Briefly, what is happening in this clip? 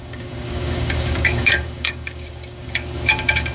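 Hands working wiring and metal parts inside a reach-in freezer's evaporator compartment: scattered clicks, knocks and rustles over a steady low hum.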